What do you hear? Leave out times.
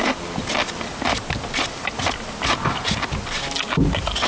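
An insect buzzing, among many scattered sharp clicks and ticks.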